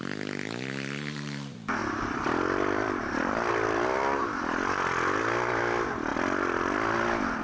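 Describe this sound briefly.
MRF 140 RC pit bike's 140 cc four-stroke single-cylinder engine being ridden hard through tight turns on a slushy snow trail. It revs up and drops back over and over, the pitch rising and falling with each throttle blip and shift.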